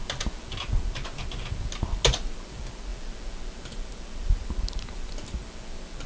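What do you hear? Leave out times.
Computer keyboard typing.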